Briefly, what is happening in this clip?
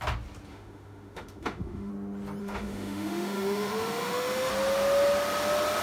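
Cylinder vacuum cleaner switched on.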